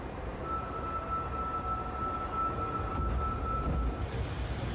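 Osaka Metro 21 series subway train pulling away from an underground platform, its running rumble building as it gathers speed. A steady high tone holds for a few seconds, and a couple of wheel knocks come about three seconds in.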